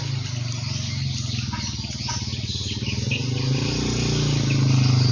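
A small engine running steadily, getting louder over the last couple of seconds, with faint bird chirps above it.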